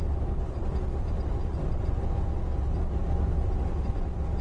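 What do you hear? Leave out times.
Semi truck at highway cruising speed: steady low engine drone and road noise as heard from the cab.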